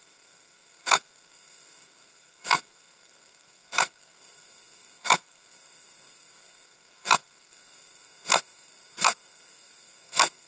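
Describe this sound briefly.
Computer mouse clicks.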